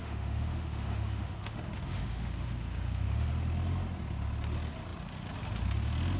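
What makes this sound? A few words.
car engine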